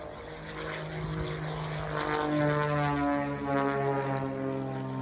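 Pitts aerobatic biplane flying past, its piston engine and propeller making a steady drone that grows louder about two seconds in, the pitch shifting slightly as it passes.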